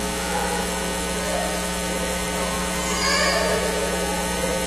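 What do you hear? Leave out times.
Steady electrical mains hum in the church's sound system.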